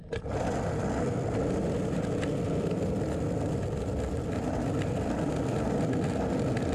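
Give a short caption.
Skateboard wheels rolling over asphalt.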